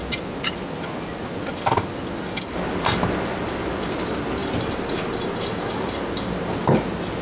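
Light metallic clicking of loose steel bicycle spokes knocking against each other and the hub flanges as a rim is lifted over the laced hub, with three sharper knocks, the loudest about three seconds in.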